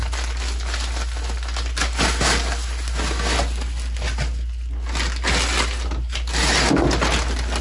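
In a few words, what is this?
bubble wrap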